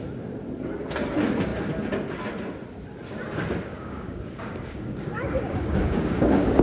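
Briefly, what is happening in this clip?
Busy bowling-alley din: voices and children's high calls over balls rolling down the lanes and the knocks of balls and pins.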